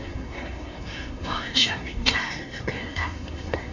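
A person whispering a short phrase, breathy and soft, starting about a second in.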